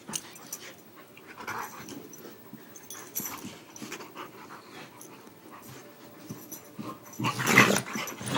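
Siberian husky and Akita puppy play-wrestling: scuffling and play-growling in short scattered bursts, with a louder, longer burst about seven seconds in.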